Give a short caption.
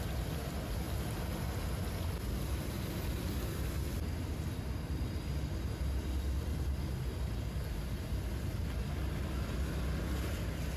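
Chempedak pieces deep-frying in a large wok of oil, the oil bubbling and sizzling steadily over a continuous low rumble.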